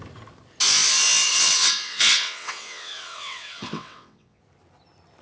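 Makita cordless circular saw starting up and cutting a 45° dog-ear corner off a 2x4 in about a second. The motor then winds down in falling pitch once the trigger is released, and there is a knock near four seconds in.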